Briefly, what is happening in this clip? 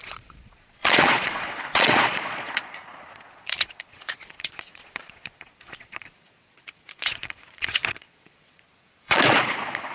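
Glock 19C 9mm pistol firing six shots in pairs.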